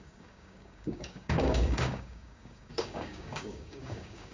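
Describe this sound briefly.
A door being pushed shut.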